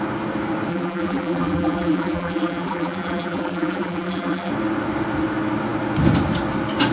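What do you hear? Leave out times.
Seoul Metro Line 5 subway train heard from the driver's cab: a steady running hum as it creeps to a halt at a station platform.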